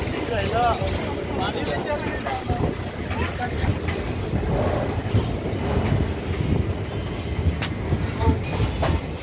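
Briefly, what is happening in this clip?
Passenger train running along the track, heard from an open carriage door: a steady low rumble of wheels and carriage, occasional clicks over rail joints, and a thin high squeal that comes and goes, as the train draws into a station.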